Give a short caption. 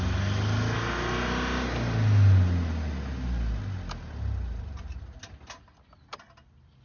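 Mitsubishi Fuso 4M50 four-cylinder turbodiesel idling, stopping and restarting several times, with small clicks in the quiet gaps.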